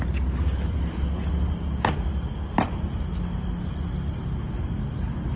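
Two sharp boot stamps on brick paving about three-quarters of a second apart, the second louder: a marching foot-drill halt, feet brought in smartly to stand at attention. A steady low rumble runs underneath.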